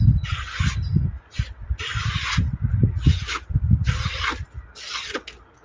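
Paper being sliced on the edge of a freshly sharpened axe, about six short rasping strokes roughly one a second: a sharpness test, and the edge cuts.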